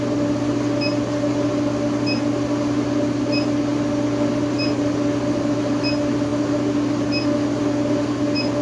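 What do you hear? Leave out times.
High-frequency induction forge running with a steady hum while it heats a steel bar in its coil.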